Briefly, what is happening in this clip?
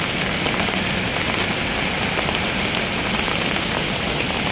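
Steady rain falling on a surface, with individual drops ticking now and then.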